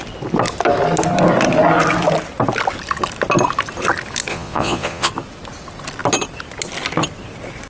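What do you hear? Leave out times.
Metal ladle scooping liquid coconut jelly mixture from an aluminium pot and pouring it into small cups. Scattered sharp clinks and taps of the ladle and cups against the pot, with sloshing and pouring of the liquid.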